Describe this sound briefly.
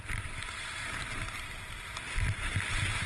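Continuous rushing hiss of skis or a snowboard sliding fast through powder snow, with low rumbles and a few sharp thumps.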